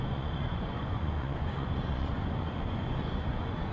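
Steady outdoor ambience: a low rumble with a thin high whine held at one pitch above it.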